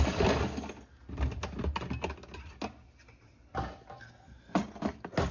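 Tackle boxes and fishing lures being handled and rummaged through: a burst of rustling and clattering at the start, then scattered clicks and knocks.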